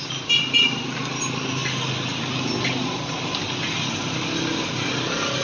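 Motor vehicle passing on a wet road, a steady engine hum under tyre hiss that swells through the middle. A couple of sharp clinks about half a second in are the loudest sounds.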